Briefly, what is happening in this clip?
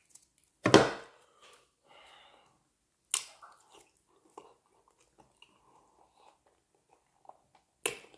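Close-up chewing and wet mouth smacks of a person eating amala and fish with his hands. Several loud, sharp smacks stand out.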